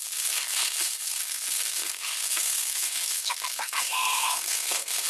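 A loose disposable plastic glove crinkling as a knife chops seasoned beef on a wooden cutting board, with many quick taps of the blade on the board. It cuts off suddenly near the end.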